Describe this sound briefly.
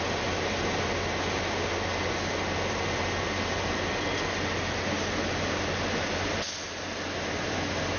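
Nathan K5LA chime air horn on an EMD FL9 diesel locomotive sounding the grade-crossing signal: long, long, short, long, a chord of several notes.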